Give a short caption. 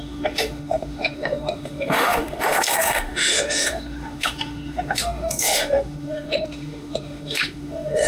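Close-miked eating of Korean cup noodles.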